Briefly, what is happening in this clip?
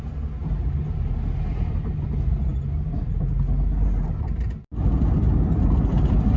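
Taxi engine running and road noise heard from inside the cabin of the moving car, steady.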